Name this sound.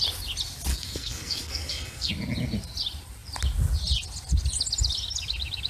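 sheep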